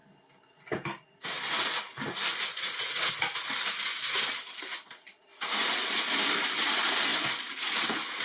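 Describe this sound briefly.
Tissue paper crinkling and rustling in long crackling stretches as a sneaker is unwrapped from a cardboard shoebox. Later, a few short knocks and handling sounds as the shoe and box are moved about.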